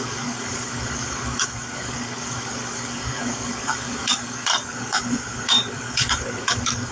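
Metal spoon clinking against the sides of a stainless steel pot while stirring leaves: one sharp clink about a second in, then a run of about nine sharp clinks, roughly two a second, from about four seconds in.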